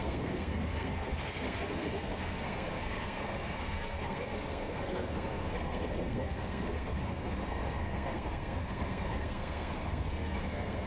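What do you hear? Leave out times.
CR Rajdhani Express passenger coach running on the track, heard from on board: a loud, steady rumble of wheels on rails that holds at an even level throughout.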